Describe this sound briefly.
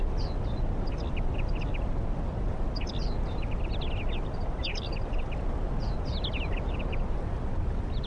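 Small songbirds chirping.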